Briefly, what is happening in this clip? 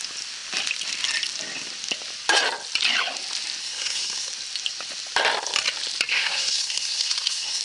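Cornstarch-coated yam pieces deep-frying in hot oil in an iron wok, a steady sizzle on high heat, with irregular scrapes and knocks of a metal ladle against the wok as the pieces are stirred and scooped out.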